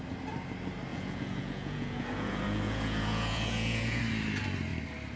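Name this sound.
motorcycle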